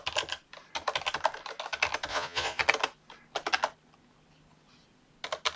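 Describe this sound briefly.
Typing on a computer keyboard.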